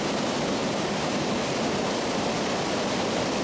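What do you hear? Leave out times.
A river in flood running fast, its water churning through broken white water with a loud, steady rush.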